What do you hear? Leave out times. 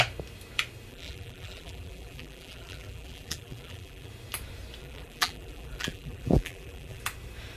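Homemade slime being pressed, stretched and slapped by hand on a countertop: scattered, irregular sharp clicks and pops, with a few duller knocks.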